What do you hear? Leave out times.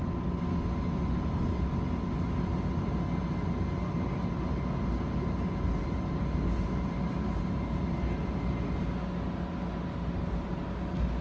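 Steady running noise inside a Bombardier Flexity light-rail car moving along the track: a low rumble with a constant whine of several steady tones over it.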